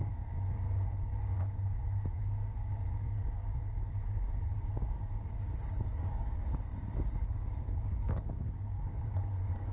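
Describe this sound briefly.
Steady low rumble of wind buffeting a bicycle-mounted camera's microphone on a fast road descent, over tyre noise on asphalt, with a few short clicks and clatters from bumps in the road.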